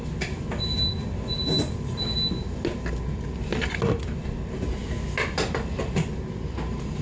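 A metal spoon scraping and tapping against a peanut butter jar as peanut butter is scooped out, giving a few sharp clicks, the loudest about two and a half and three and a half seconds in.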